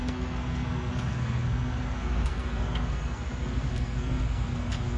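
A steady low mechanical hum, like a motor running nearby, with a few short light clicks and taps of parts being handled as a brake cable is fitted to a push mower.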